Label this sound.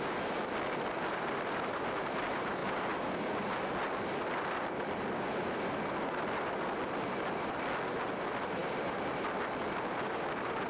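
train horn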